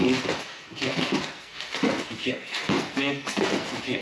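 A man's voice calling short drill cues such as "knee", one short call after another, as the rhythm for a knee-and-kick warm-up exercise.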